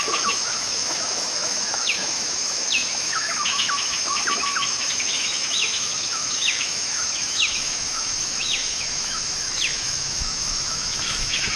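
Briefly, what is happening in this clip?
Rainforest ambience.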